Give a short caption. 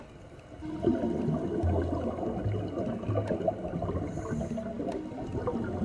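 Scuba divers' exhaled air bubbling out of their regulators, heard underwater.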